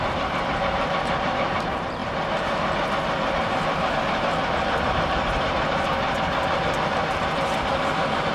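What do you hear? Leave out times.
Steady hum of a light-rail tram over busy city-street noise of traffic and crowd.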